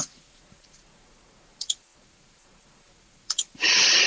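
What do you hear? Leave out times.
A few scattered clicks from a computer keyboard and mouse.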